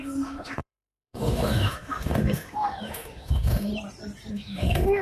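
Gouldian finches giving faint, short chirping calls, a few scattered rising-and-falling notes, with the sound dropping out completely for half a second about a second in.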